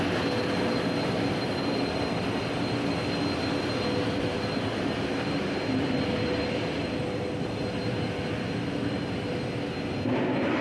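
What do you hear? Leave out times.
Steady machinery running in a factory hall.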